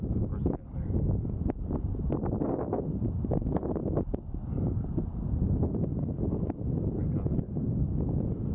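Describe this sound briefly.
Wind buffeting the microphone.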